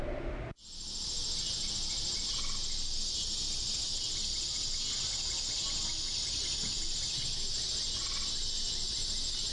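Steady chorus of crickets chirping, a dense high-pitched trill that starts abruptly about half a second in, after a brief low rumble with a steady hum.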